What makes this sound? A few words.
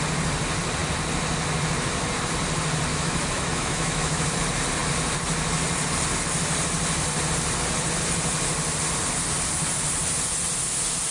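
steam locomotive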